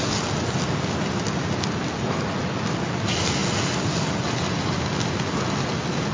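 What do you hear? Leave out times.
Pieces of beef sizzling in hot oil in a frying pan.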